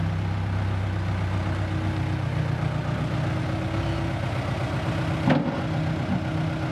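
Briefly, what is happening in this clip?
Case 580K backhoe loader's diesel engine running steadily at low revs while the machine moves slowly on gravel.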